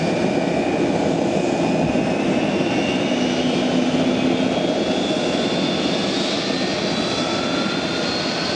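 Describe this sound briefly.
Boeing 737-200 running on the ground with a loud, steady jet roar.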